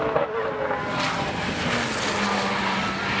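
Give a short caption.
Endurance race cars passing one after another, their engines loud, the notes repeatedly climbing and dropping in pitch as they accelerate, shift and go by.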